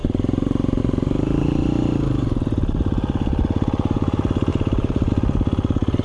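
Dirt bike engine running close to the microphone at low, fairly steady revs while riding slowly, its firing pulses even throughout, with a slight change in revs about two seconds in.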